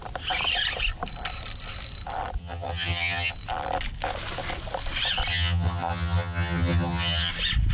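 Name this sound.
fishing reel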